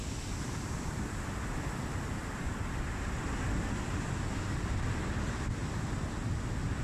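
Sea surf breaking and washing over boulders on a rocky shore, a steady rush of foaming water, with wind rumbling on the microphone.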